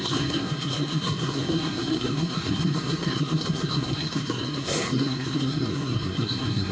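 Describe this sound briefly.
A motor or engine running steadily, with a low hum and a rough, rattling texture.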